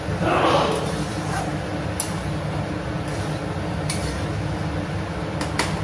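Spatula stirring noodles in a metal kadai, scraping and giving a few sharp clinks against the pan's side, over a steady low hum.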